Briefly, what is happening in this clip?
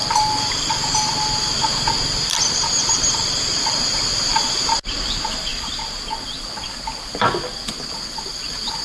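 Insects shrilling steadily in a high drone.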